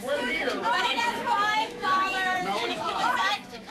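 Only speech: several people talking over one another in a heated argument.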